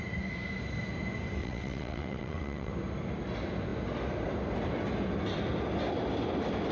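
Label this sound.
subway train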